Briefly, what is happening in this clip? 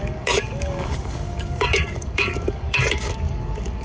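A metal spoon stirring in a metal cooking pot and knocking against its side: about seven sharp, irregularly spaced clinks, each with a brief ring.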